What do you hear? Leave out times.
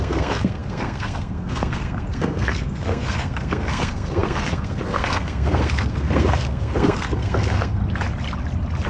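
A car driving through heavy rain on a wet road: a steady low rumble under a continuous hiss of rain and spray, with frequent sharp splashes and drops.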